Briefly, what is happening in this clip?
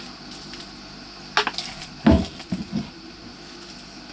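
Kitchen clatter of cookware and a utensil: scattered sharp clicks and knocks as cooked noodles are dished from a pot onto a plate.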